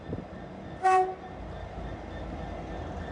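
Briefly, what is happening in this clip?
Class 66 diesel-electric freight locomotive.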